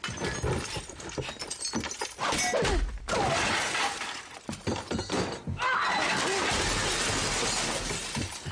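Objects crashing and shattering, in two long stretches, with a couple of short pitched cries between them.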